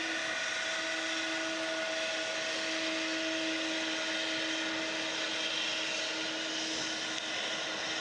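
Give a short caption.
A Boeing 777's Pratt & Whitney PW4000-series turbofans run as the airliner rolls past. A steady, humming mid-pitched drone ('vōn') sits under a faint metallic whine.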